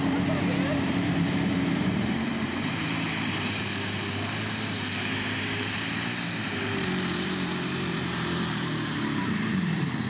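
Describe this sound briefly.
Super Stock pulling tractor's multi-turbocharged diesel engine at full power on a pull.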